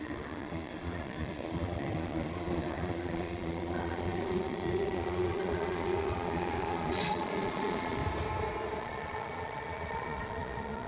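Electric passenger train of coaches pulling away, its wheels rumbling on the rails under a whine that rises slowly in pitch as it gathers speed. A short hiss about seven seconds in.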